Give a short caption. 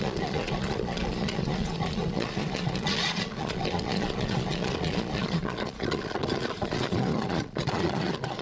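Wooden spoon stirring and scraping a simmering flour-and-water mixture in an aluminium pot, with many short knocks and scrapes against the pot, over a steady low hum.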